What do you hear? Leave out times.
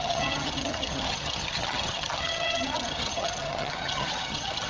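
Spectators shouting and calling out as a pack of cyclocross riders passes close by on a dirt track. Under the voices run the noise of bicycle tyres on dirt and scattered sharp clicks from chains and gears.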